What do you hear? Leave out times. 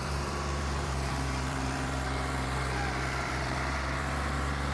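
New Holland 3630 tractor's three-cylinder diesel engine running steadily under load, pulling a four-wheel trolley.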